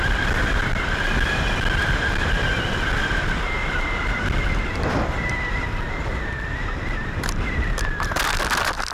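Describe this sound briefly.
Easystar II RC plane's electric motor and propeller whining steadily over wind rush on its onboard camera.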